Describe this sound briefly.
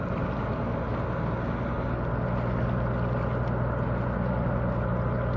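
Car ferry Ferry Hinase's engines running at the quay: a steady low drone made of several held tones.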